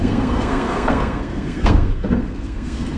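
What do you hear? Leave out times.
Low, steady rumble inside a London Underground Victoria line train carriage.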